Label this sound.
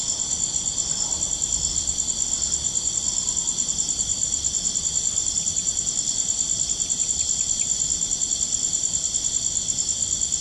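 cricket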